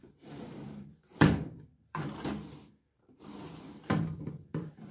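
A cardboard advent-calendar drawer and its clear plastic insert being slid and handled in short scraping strokes, with two sharp knocks, the louder one about one and a half seconds in.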